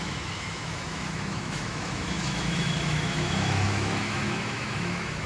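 A motor vehicle engine running nearby: a low rumble that swells to its loudest about three and a half seconds in and then eases off, over general traffic noise.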